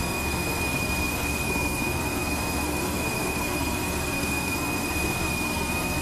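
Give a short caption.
Steady hiss with one thin, high whine held at a constant pitch and a faint low hum underneath, with no distinct event: the noise floor of an old handheld camcorder recording.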